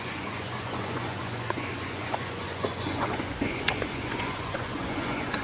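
Outdoor natural ambience with scattered small clicks and snaps. A low steady hum runs through the first half, and a thin high steady tone lasts about a second and a half in the middle.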